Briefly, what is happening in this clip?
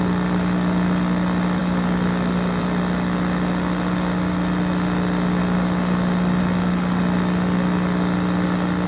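Steady low hum with a fainter higher tone over an even hiss, unchanging throughout.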